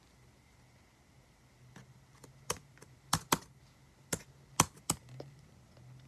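Typing on a Dell laptop keyboard: a handful of sharp key clicks in an uneven run, starting about two seconds in and lasting about three seconds, with a few fainter taps among them.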